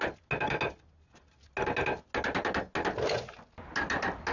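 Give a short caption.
Hammer blows on a rusted-on rear brake rotor of a 2014 Nissan Murano, struck in quick bursts of a few hits each with a metallic ring, to break the rotor free of the hub.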